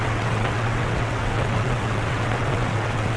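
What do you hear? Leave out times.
Steady hiss with a low hum underneath: the background noise of an old film soundtrack.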